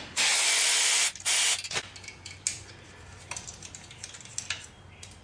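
Power ratchet spinning off the half-inch nut on a motorcycle's stock exhaust header bracket, with an even hiss in two runs: about a second, then half a second. Light metal clicks follow as the loosened nut and bracket are handled by hand.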